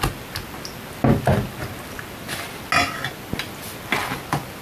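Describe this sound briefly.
Scattered knocks and clicks of kitchen containers and utensils being handled while kimchi sauce is worked into cabbage.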